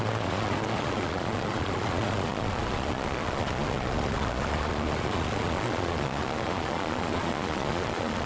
Streams of sound, Very Hot weather
Zoom H2n MS+XY
Hualien County, Ji-an Township